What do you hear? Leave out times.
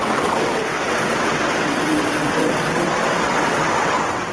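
Steady rushing noise of street traffic, with cars passing close by on the road.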